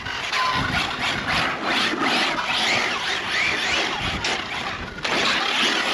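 ARRMA Felony 6S RC car driving hard on smooth concrete: the brushless motor whines in short rising sweeps as it is throttled, over a continuous rushing scrub of the tyres sliding and gripping on the surface.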